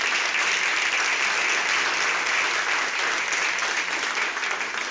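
Audience applauding, a dense patter of many people clapping that thins out near the end.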